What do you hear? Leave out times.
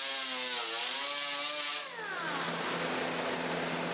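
Hand-held air-powered grinder running on a fiberglass and wood boat seat base.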